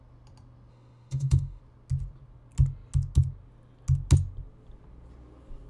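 Typing on a computer keyboard: about ten keystrokes in uneven clusters, the loudest from one to four and a half seconds in, over a steady low hum.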